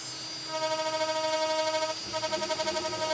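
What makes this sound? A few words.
tattoo machine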